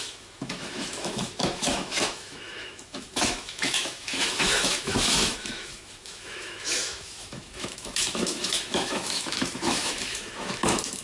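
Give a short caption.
Scissors snipping and scraping along the taped seams of a cardboard box, with irregular clicks and knocks as the box is handled.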